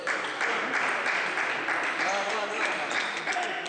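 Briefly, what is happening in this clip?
Table tennis rallies: the celluloid ball clicking off bats and table.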